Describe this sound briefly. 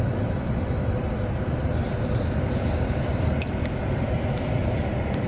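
Bus diesel engine idling close by, a steady low rumble.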